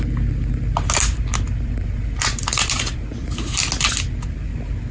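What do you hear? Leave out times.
Thin plastic packets crinkling in the hand in several short bursts: a sealed bag of earphones and a packet of earplugs being handled. A steady low hum runs underneath.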